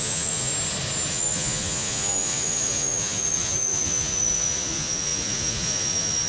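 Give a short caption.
Lycoming gas-turbine engine of a light modified pulling tractor running at full power down the track.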